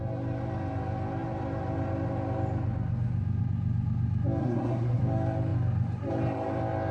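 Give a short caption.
Freight train's diesel locomotive approaching, blowing its air horn, a chord of several notes, in long blasts with short breaks, over the rising rumble of the engine.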